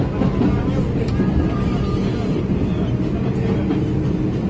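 An R142 subway train running along the track, heard from inside the car: a steady rumble of wheels on rail and running gear, with faint higher tones coming and going above it.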